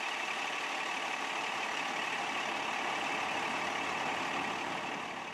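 Pierce fire engine's diesel engine idling, a steady dense running noise that fades out near the end.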